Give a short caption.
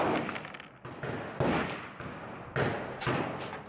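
A string of about nine rifle shots from a Springfield Armory M1A Super Match in .308 Winchester, each shot echoing briefly.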